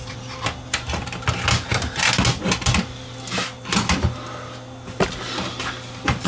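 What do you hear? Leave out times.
Irregular sharp clicks and knocks of plastic and metal as the twin cassette deck transport assembly is worked loose by hand from its chassis, some coming in quick clusters.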